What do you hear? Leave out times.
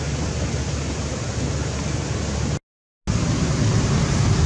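Steady rushing noise with a strong low rumble and no distinct events.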